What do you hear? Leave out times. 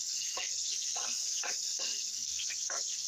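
Garlic and onion sizzling in oil in a metal wok, a steady hiss, with irregular clicks and scrapes of a metal spoon stirring against the pan.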